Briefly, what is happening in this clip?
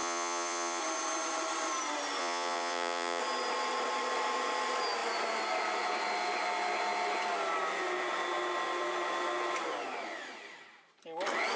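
An 800-watt Bosch Universal Plus mixer motor running empty with its dough hook turning: a steady whine.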